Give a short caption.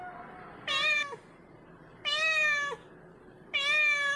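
Domestic cat meowing over and over.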